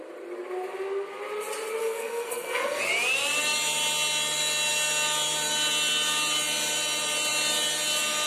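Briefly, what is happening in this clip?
Electric-motor, V-belt-driven beater pulverizer for grinding turmeric switched on.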